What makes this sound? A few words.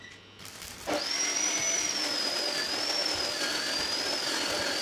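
power tool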